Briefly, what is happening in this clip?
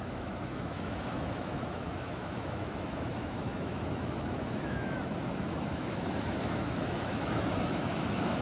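Ocean surf breaking and washing up over wet sand: a continuous wash that swells and eases with the waves.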